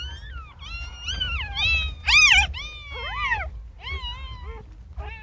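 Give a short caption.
Newborn puppies squealing and crying.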